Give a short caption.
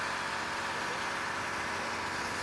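Fishing boat's engine running steadily while under way: an even, continuous drone.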